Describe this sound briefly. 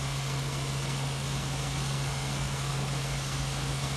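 Helicopter cabin noise in level flight: the engine and rotors make a loud, steady drone, led by a low hum that holds one pitch.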